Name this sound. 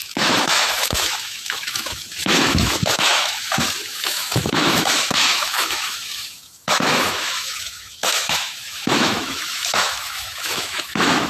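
pole splash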